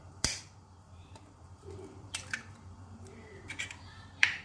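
Eggshells knocked sharply to crack them: a loud crack about half a second in, a few lighter taps in the middle, and another loud crack near the end.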